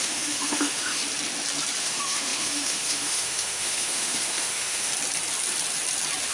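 Heavy rain falling steadily on trees and concrete, with water pouring off the roof edge and splashing onto the ground.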